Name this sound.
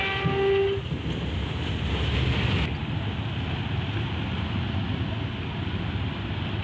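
ferry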